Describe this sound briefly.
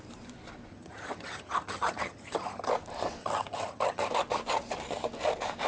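Small scissors snipping through heavy watercolour paper.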